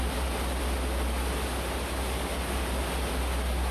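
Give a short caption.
Steady low rumble under an even rushing hiss aboard a moving tour boat: engine, water and wind noise.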